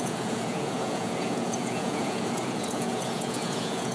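Miniature schnauzer sniffing and rustling about in grass, with scattered faint high clicks.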